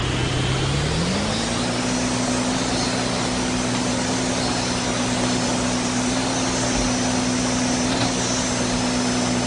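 Foreo Bear facial toning device buzzing faintly as it is run over the face; about a second in its hum rises in pitch, then holds steady.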